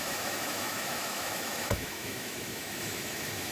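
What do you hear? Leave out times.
A wooden post being struck to drive it into the ground.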